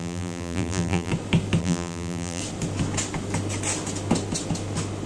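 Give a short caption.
Light clicks and taps of a small plastic toy doll being handled and set down on the play mat.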